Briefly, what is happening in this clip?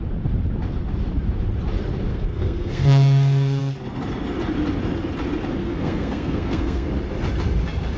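Loaded freight wagons rolling past close by: a steady heavy rumble with wheels clattering over the rail joints.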